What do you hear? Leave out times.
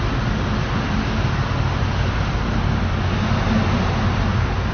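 Steady low rumble of distant engines and traffic.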